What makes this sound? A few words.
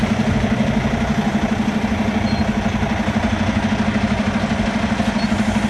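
truck engine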